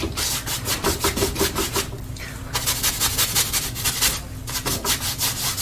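A wide 2-inch paintbrush scrubbing paint across a stretched canvas in quick, repeated back-and-forth strokes, smearing the background colours about.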